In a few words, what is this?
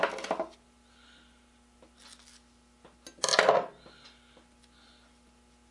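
masking tape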